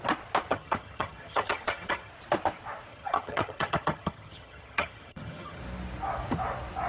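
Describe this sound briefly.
A wooden mallet knocking on pine bed rails, driving the notched joints down onto the stump legs.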